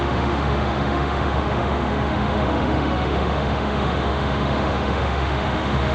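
Tohatsu outboard motor running steadily under load, pushing a heavy floating cabin boat, over the steady rush of fast-flowing river water.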